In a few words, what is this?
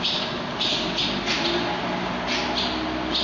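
barn swallow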